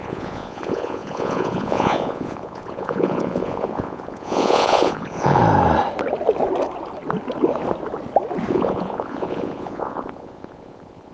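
Kayak paddle strokes dipping and splashing in pond water, in an uneven rhythm, with one louder burst of noise about four and a half seconds in. The strokes quieten near the end.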